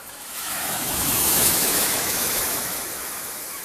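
Sea wave washing up over the shallows at the water's edge, a hiss of surf that swells about half a second in, peaks, and fades back over the next couple of seconds.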